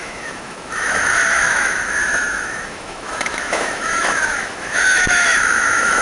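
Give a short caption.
Crows cawing over and over, several calls overlapping at times.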